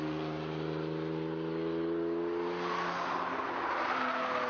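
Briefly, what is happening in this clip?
BMW M3 (F80) prototype's twin-turbo straight-six accelerating hard: its engine note rises through the gears and breaks off at each upshift, the car passing by several times.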